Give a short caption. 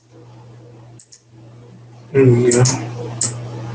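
Light clicks of a computer mouse and keyboard: two soft pairs of clicks.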